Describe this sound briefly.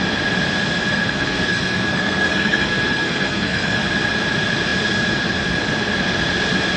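Mitsubishi F-2 fighter's F110 turbofan engine running steadily on the ground. It makes a high, steady whine over a broad rush of jet noise.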